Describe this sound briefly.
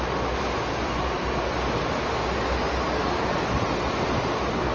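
Montreal Metro rubber-tyred train in the station: a loud, even rushing noise over a low rumble, with a faint steady hum.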